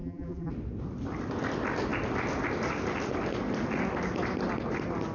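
Audience applauding, starting thinly and swelling into dense clapping about a second in.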